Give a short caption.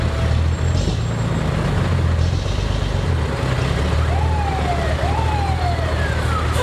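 Heavy diesel semi trucks running and rolling slowly past, with a fire truck siren.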